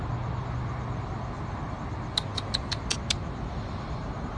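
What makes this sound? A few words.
clicks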